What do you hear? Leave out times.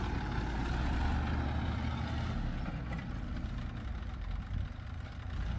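Diesel engines of a JCB 3DX backhoe loader and Massey Ferguson tractors running.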